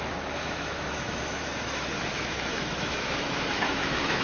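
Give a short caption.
Heavy diesel trucks passing on a hill road, their engines pulling with a low, steady note that swells as the truck nears.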